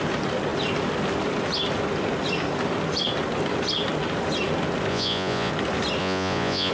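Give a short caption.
Steady rain falling.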